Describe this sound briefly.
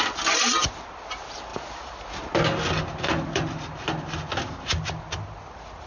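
Sheet-metal stovepipe sections scraping and rubbing against each other as they are handled and fitted together.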